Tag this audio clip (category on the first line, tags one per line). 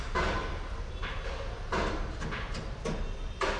Soundscapes > Urban
afternoon
city
construction
crows
decay
drill
hammer
jackhammer
outdoor
residential
reverb
urban